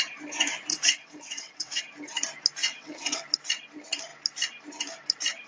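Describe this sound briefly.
LL 551+T automatic wire cut-strip-twist-crimp machine running, cycling on wire leads.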